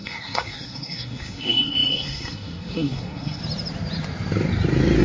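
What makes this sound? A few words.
bird, vehicle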